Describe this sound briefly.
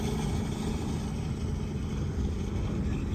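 Steady rush of wind and road noise through an open car window while driving at speed, with a low steady hum, as a diesel train runs alongside.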